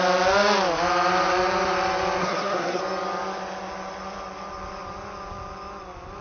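DJI Phantom 3 Professional quadcopter's propellers and motors whining as it hovers just off the ground. The pitch wavers about a second in, then the sound grows steadily fainter.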